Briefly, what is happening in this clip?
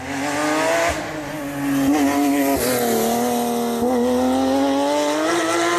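Rally car engine at full stage speed coming up the road, passing and heading away. Its note dips.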